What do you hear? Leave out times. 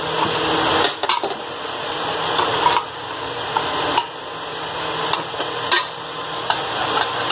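A spanner clicking and scraping against an aluminium pressure-cooker lid while the nut holding its brass vent tube is worked loose, a few sharp metal clicks over a steady background hiss that swells and drops several times.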